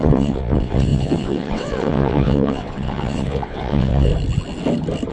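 Wind buffeting the microphone and water on the hull of a small boat at sea, with a spinning reel being wound in on a hooked fish.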